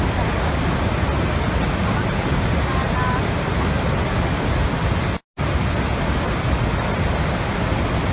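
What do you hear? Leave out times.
Steady, heavy roar of Niagara's Horseshoe Falls and the rapids at its brink, a dense rush weighted toward the low end.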